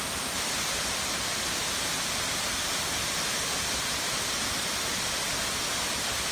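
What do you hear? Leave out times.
Tall mountain waterfall pouring down a rock face: a steady, loud rush of falling water that holds even throughout.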